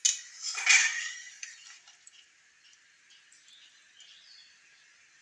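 Metal spatula knocking twice against an aluminium kadhai, the second knock louder with a short metallic ring. A faint steady hiss follows, with a few faint bird chirps.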